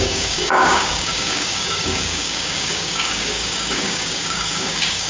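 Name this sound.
hiss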